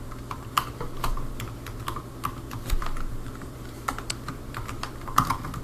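Typing on a computer keyboard: irregular keystroke clicks at an uneven pace, over a low steady hum.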